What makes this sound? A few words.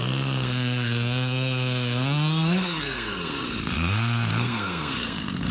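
chainsaw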